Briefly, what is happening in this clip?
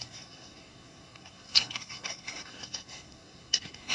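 Steel cleaver cutting grilled pork on a wooden chopping board: scattered knocks of the blade on the board and short crunchy cuts.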